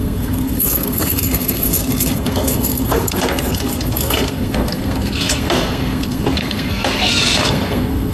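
Keys jangling with metal clicking and rattling at a wire-mesh door, then a brief scraping squeal near the end, over a low steady hum.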